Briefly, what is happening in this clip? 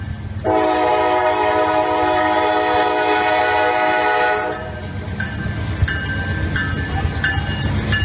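Norfolk Southern GE C40-9W (Dash 9) diesel locomotives sounding the air horn for a grade crossing.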